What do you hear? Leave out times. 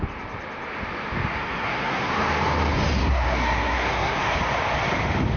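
Diesel InterCity 125 High Speed Train passing at speed just below: rumble of its power car engines and wheels on rail, with a few clacks over the joints.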